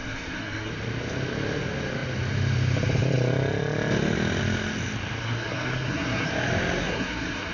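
A motorcycle engine passing close by, getting louder as it nears and loudest about two and a half to three and a half seconds in, then fading away, with other motorcycles running steadily in the distance.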